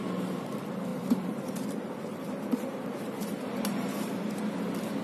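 A steady low motor hum, with a few faint ticks and rustles as gold satin ribbon is wound around a wooden rod.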